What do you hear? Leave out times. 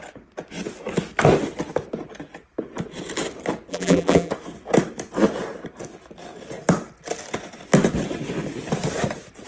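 Cardboard shipping box being torn open and handled: irregular tearing and rustling.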